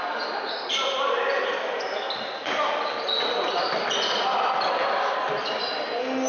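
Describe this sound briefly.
Handball bouncing on a hardwood sports-hall floor and sneakers squeaking as players run, with shouts echoing in the hall.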